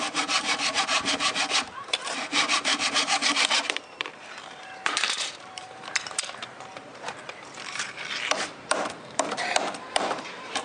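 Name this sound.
hand saw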